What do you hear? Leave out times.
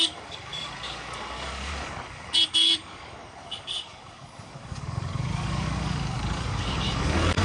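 Motorcycle engine running and revving up through the gears with wind rush on the microphone.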